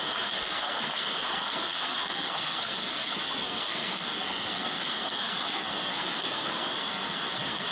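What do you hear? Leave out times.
Steady rushing of river water running over a shallow, rocky riffle, with a few faint brief ticks.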